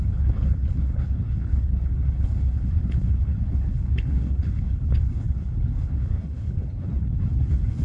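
Wind noise on the microphone: a low, uneven rumble, with a few faint clicks scattered through it.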